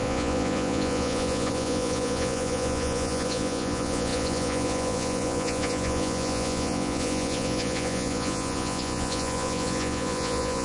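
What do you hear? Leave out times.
CNC router spindle cutting wood: a steady high-pitched whine over the rushing air of the dust extraction hose.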